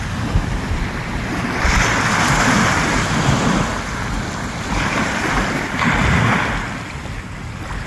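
Small waves washing up onto a sandy beach and drawing back, the surf swelling and easing about three times.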